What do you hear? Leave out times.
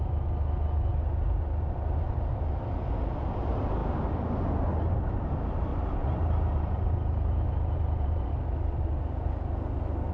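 Honda Monkey 125's single-cylinder four-stroke engine running at a steady pace while riding along the road.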